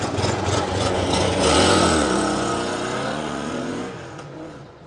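A car driving past close by: its engine and tyres swell to loudest about two seconds in, then the engine note falls in pitch and fades as it moves away.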